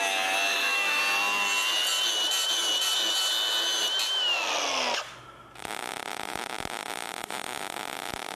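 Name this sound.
angle grinder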